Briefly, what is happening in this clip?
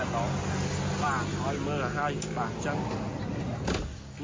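A motor vehicle's engine running steadily, a low even drone.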